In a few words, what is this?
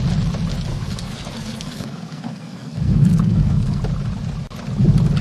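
dinosaur footsteps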